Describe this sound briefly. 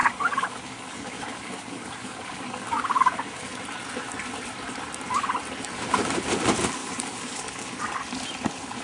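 Heritage turkeys gobbling in short rattling bursts, several times over.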